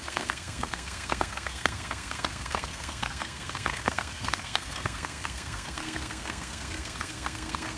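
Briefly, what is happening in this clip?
Steady rain falling, a continuous hiss dense with the patter of individual drops, even in strength throughout.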